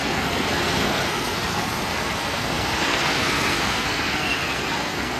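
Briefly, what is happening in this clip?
Automatic tunnel car wash running.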